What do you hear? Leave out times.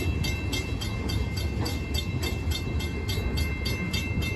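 Freight train's cars rolling past close by: a continuous rumble of steel wheels on the rails, with a few faint steady high-pitched tones over it.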